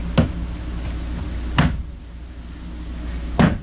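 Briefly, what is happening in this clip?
Hammer blows knocking a snug wooden support board into place in a pine bed frame: about seven sharp knocks at uneven intervals, two of them in quick pairs.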